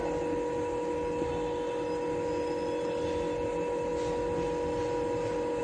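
Steady electrical hum made of a few level tones, even and unchanging throughout.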